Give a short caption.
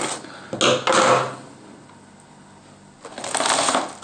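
Polystyrene foam shipping box being opened by hand.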